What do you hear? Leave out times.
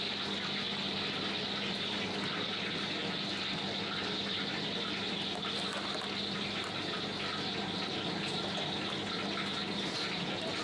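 Steady rushing roar of a commercial kitchen gas range.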